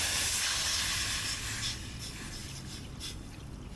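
Water poured from a jug into a hot stainless steel pot holding a fish head and bones; the hot metal and fish hiss and sizzle, and the hiss dies away as the pot fills.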